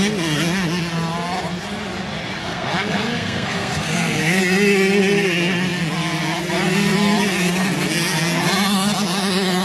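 Engines of 125 cc motocross bikes racing on a dirt track, their pitch rising and falling with the throttle, with one bike passing close about midway and others farther off.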